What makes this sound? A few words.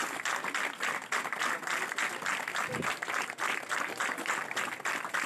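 crowd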